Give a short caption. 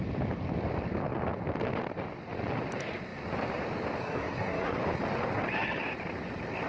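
Rushing wind and road noise from a small motorcycle on the move, with wind buffeting the microphone.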